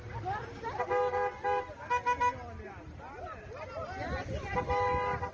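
Car horn honking: a run of short honks from about a second in, then a longer honk near the end, over people's raised voices in the street.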